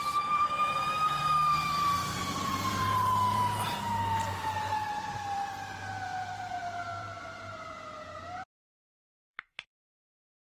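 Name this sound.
siren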